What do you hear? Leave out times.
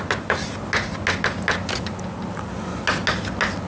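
Chalk tapping and scratching on a blackboard as formulas are written: irregular runs of short, sharp clicks with a couple of brief pauses.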